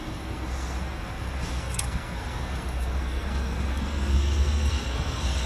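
Steady low rumble of road traffic, swelling about three and a half seconds in.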